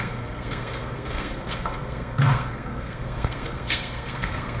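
A few scattered knocks and clicks from someone moving about a garage, the loudest a sharp thump about two and a half seconds in, over a low steady hum.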